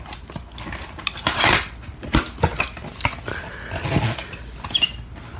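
A mystery box being opened by hand: scattered clicks, snaps and rustles of the packaging, with one sharper snap about two seconds in.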